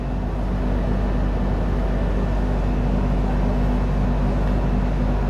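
Steady room noise: a constant low electrical hum with an even hiss behind it.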